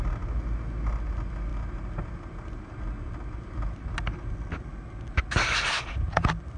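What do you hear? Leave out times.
Car engine and road noise as heard from inside the moving car. The engine pitch rises and falls as it pulls away and changes speed.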